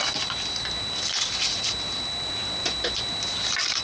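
Light clicks and rustles of small cosmetic products and their packaging being handled and set down, with a louder cluster of clicks near the end.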